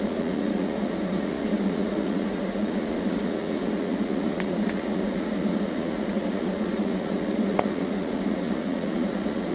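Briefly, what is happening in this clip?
TIG welding arc on thin-walled steel tube, laying a series of short tack welds: a steady electric buzz.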